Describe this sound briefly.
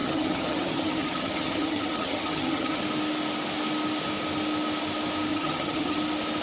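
Hydraulic power pack's electric motor and pump running steadily: an even mechanical drone with two constant whining tones, one low and one higher.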